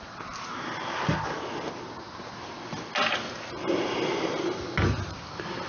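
Hand tools and a socket being handled: a low thump, then a sharp metal click about three seconds in and a louder knock about five seconds in as a socket is set on the engine's cast-iron crankcase and tools are put down.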